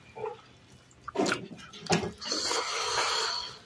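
Close-up eating sounds of a mouthful of rice and pork eaten by hand: a few wet chewing and lip-smacking clicks, then a long noisy breath lasting about a second and a half.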